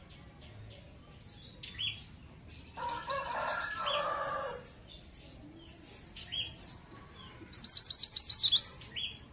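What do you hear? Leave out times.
Minivet (burung mantenan) singing.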